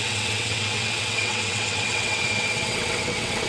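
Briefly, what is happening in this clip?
Cordless drill boring through a car's sheet-metal floor pan.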